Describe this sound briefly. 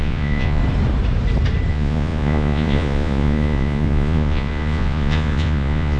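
Heavy diesel engines of SANY SY500 excavators and trucks running steadily.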